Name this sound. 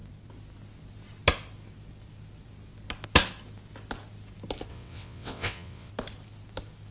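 knocks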